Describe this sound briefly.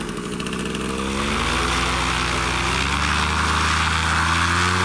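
Paramotor's Vittorazi Moster two-stroke engine, fitted with a SkyMax titanium exhaust, running with its propeller spinning.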